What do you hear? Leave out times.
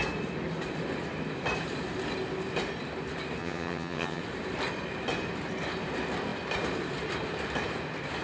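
Freight train wagons rolling steadily past, a continuous rumble of wheels on rail with repeated clicks of the wheelsets crossing rail joints.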